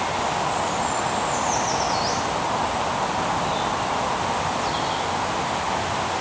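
Steady outdoor background rush of woodland ambience. A faint, thin songbird phrase slides downward about a second in, and two faint high chips follow a few seconds later. The owl itself is silent.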